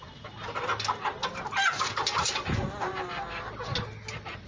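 A flock of young chickens clucking and calling in a coop: many short overlapping clucks, with a few longer calls near the middle.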